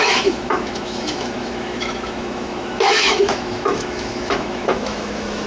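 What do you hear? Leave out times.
Wooden spoon scooping food from a pot onto a plate.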